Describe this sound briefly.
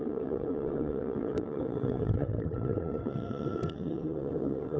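Scuba regulator breathing heard underwater.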